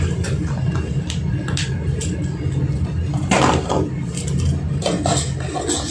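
Bangles and jewellery boxes being handled and put away: scattered light clicks and clinks, with one louder knock about three and a half seconds in, over a steady low hum.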